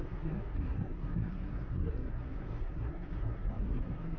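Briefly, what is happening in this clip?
Wind buffeting the Insta360 X4 camera's microphone on a moving bicycle: a steady, gusty low rumble.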